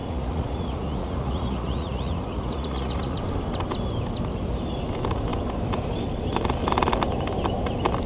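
Birds calling outdoors, short repeated rising-and-falling chirps over a steady low rumble. From about five seconds in, a run of small sharp clicks and rustles joins in.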